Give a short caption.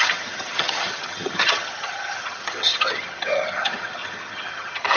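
Small, scattered metal clicks and taps of a nut, bolt and wrench being handled while a locking nut is fitted behind a hood strut's mounting stud.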